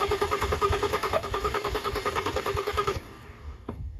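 Starter motor cranking an Audi 2.7 twin-turbo V6 that does not fire, with its fuel pump disabled for a compression test: a steady starter whine with even pulsing as the cylinders come up on compression. The cranking stops abruptly about three seconds in.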